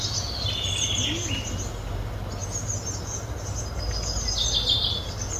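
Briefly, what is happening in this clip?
Birds chirping and calling.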